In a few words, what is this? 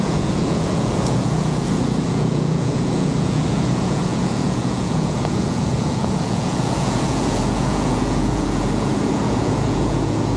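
draining water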